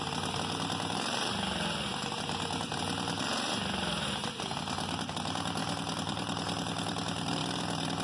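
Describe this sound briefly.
Drag-racing motorcycle engine warming up: it runs steadily.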